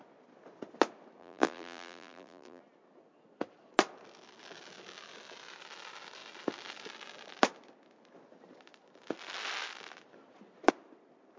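Aerial fireworks shells bursting overhead: about half a dozen sharp bangs a second or two apart, with smaller pops between them and stretches of hissing crackle from the bursting stars.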